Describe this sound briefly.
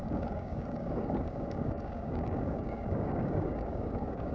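Steady wind rumble buffeting the microphone, mixed with rolling noise from travelling over brick paving, with a couple of faint clicks.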